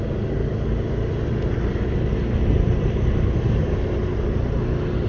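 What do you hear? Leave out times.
Steady low rumble of a ride through city traffic.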